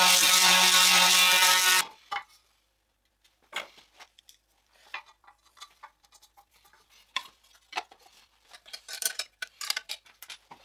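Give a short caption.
A handheld power tool with a spinning wheel runs loudly and steadily against a metal motor housing.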